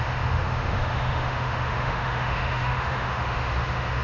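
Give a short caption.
Steady low rumble of road traffic with an engine-like hum underneath, unbroken throughout.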